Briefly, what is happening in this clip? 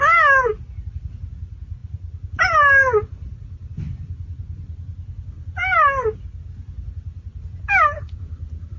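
Cheetah calling.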